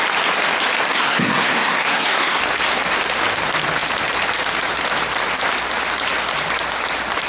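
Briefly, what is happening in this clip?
Concert audience applauding.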